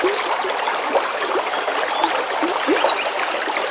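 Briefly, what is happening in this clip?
Flowing river water, soft and steady, with small gurgles and trickles throughout.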